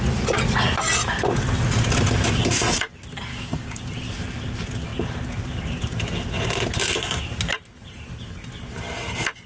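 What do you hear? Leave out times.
Kitchen knife cutting carrots on a wooden cutting board: a handful of short, sharp knocks of the blade striking the board, spaced irregularly.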